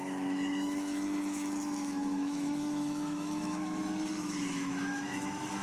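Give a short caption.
Drift cars sliding through corners, engines revving hard with the pitch rising and falling and tyres squealing.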